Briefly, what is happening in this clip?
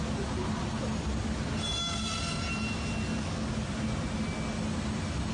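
Northwood TA125MT CNC router running as it machines a wooden workpiece: a steady mechanical hum over a rush of noise.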